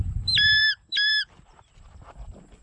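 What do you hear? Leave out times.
Two pairs of short, shrill whistle blasts, each note flat and clear.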